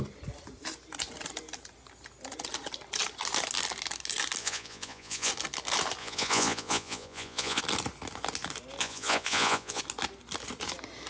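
Foil wrapper of a Panini Illusions trading-card pack crinkling and being torn open by hand. A few sharp clicks come first, then a dense run of crackling from about two seconds in until near the end.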